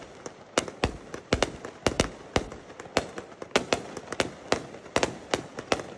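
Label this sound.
fireworks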